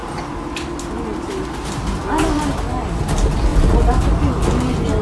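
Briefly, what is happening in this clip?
Interior running noise of an Alexander Dennis Enviro400H hybrid double-decker bus.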